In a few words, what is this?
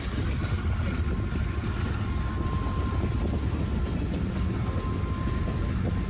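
freight train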